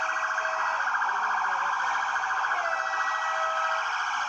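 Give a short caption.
Several police car sirens wailing at once, their rising and falling pitches overlapping continuously.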